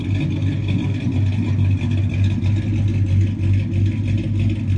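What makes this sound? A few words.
car engine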